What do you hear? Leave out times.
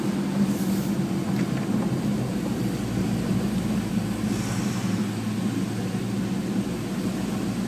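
Steady low engine drone and road noise heard inside a car's cabin as it drives slowly behind a tractor.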